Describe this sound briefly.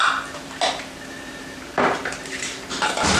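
A plastic measuring cup knocking and scraping against a stainless-steel mixing bowl as chopped cabbage is tipped out.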